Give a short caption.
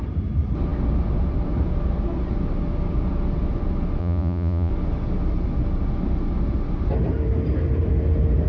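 Passenger train running, heard from inside the carriage: a steady low rumble with a faint steady whine over it. The sound shifts abruptly a few times.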